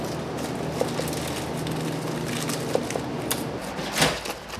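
Food-prep sounds at a street-food counter: a steady crackly hiss with scattered clicks and taps of utensils, and a short loud whoosh about four seconds in, after which the hiss drops.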